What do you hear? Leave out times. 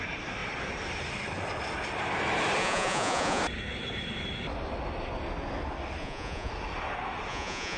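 Jet noise from the twin Snecma M88 turbofans of Dassault Rafale M fighters approaching a carrier deck to land.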